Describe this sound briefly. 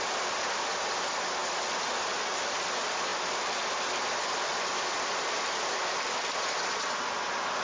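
Four-row combine harvester cutting and threshing rice, its engine running steadily under load with the machine's rattle and hiss.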